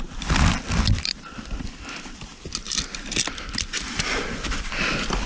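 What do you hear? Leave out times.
Irregular knocks and scrapes of hands, boots and gear against snow-covered rock as a climber scrambles up a snowy via ferrata.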